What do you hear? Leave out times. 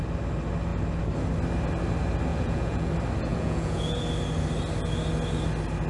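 Hydraulic pump of a radio-controlled excavator running steadily as it digs, a constant whine whose pitch wavers a little as the boom and bucket move.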